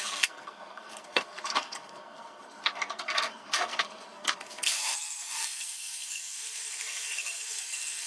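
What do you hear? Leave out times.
Cordless angle grinder with a flap disc grinding the cutting edge of a steel mower blade, sharpening it. It runs in several bursts with quieter gaps between them.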